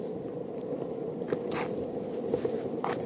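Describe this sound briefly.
Longboard wheels rolling over tarmac: a steady hum of wheel noise, with a few sharp clicks as they run over grit.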